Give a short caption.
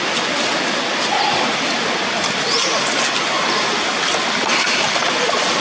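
Scattered light crackles of dry leaf litter as long-tailed macaques move over the ground, over a steady outdoor hiss.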